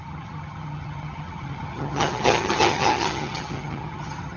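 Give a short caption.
Tire-service work at a semi truck's wheels: a steady low hum throughout.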